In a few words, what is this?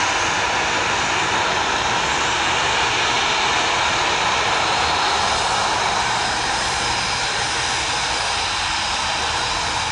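jet engine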